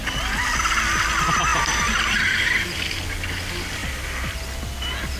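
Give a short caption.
Radio-controlled monster truck driving through mud, its motor and gears whining up and down in pitch with the throttle.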